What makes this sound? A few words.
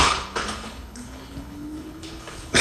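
laughter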